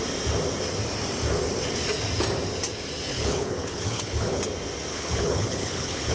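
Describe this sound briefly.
Stamping press shop noise: a steady machinery hum with frequent, irregular metallic clanks and knocks.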